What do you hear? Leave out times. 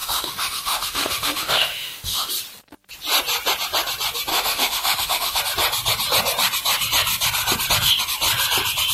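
Pencil shading on paper.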